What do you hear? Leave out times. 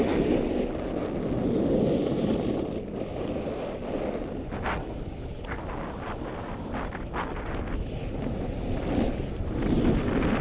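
Wind rushing over the microphone of a camera skiing downhill, with the hiss of skis on snow swelling and fading through the turns.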